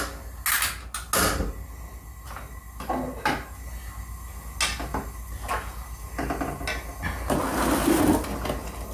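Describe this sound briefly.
Kitchen clatter.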